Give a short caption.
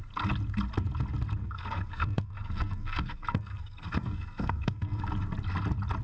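Kayak paddling heard through a chest-mounted camera's waterproof case: a muffled, rumbling wash of water and movement with frequent knocks and splashes from the paddle strokes against the plastic hull and the water.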